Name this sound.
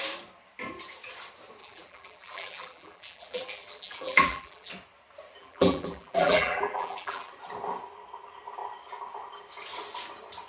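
water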